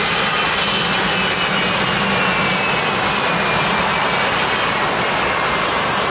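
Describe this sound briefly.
Boeing C-17 Globemaster III's four Pratt & Whitney F117 turbofan engines running at taxi power: a loud, steady jet rush under a high whine that slowly falls in pitch.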